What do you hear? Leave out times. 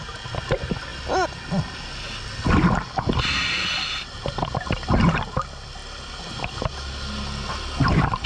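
Scuba diver breathing through a regulator underwater.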